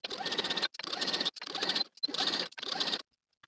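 Sewing machine stitching a seam in several short runs, each under a second, with the rapid ticking of the needle strokes.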